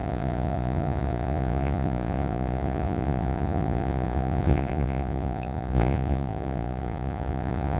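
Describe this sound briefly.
Articulated city bus driving at speed, heard from the driver's cab: steady engine and road noise with a faint whine that rises slowly in pitch.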